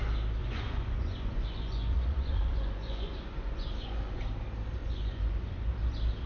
berlin: liberdastraße - the city, the country & me: construction site for a new supermarket
construction works
the city, the country & me: may 29, 2012